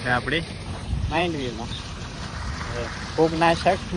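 A man's voice in short phrases over a steady rush of wind on the microphone.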